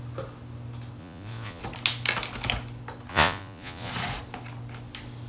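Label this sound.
clicks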